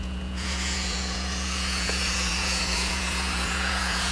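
Black marker drawn across poster board, a faint steady scratchy hiss that starts about half a second in.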